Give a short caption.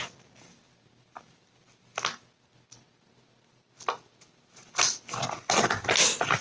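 Plastic blind-toy packaging being handled: scattered crinkles and clicks.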